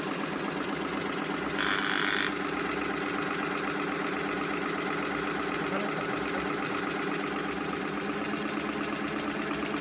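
Straw packing machine running steadily: a continuous mechanical hum with a fast, even chatter. About one and a half seconds in comes a brief, louder, higher-pitched hiss lasting under a second.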